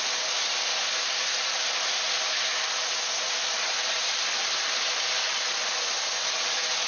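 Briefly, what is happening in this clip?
Steady roar of a high-output gas wok burner, with a wok of liquid bubbling and sizzling over it.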